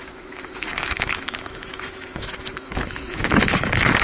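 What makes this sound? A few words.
plastic bag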